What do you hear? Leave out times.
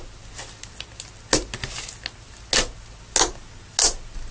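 Clear slime mixed with eyeshadow being poked and pressed with fingers.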